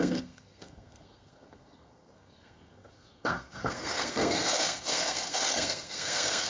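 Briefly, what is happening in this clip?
Kitchenware clattering off-camera: pots, dishes and utensils knocking and scraping in irregular bursts with sharp clinks.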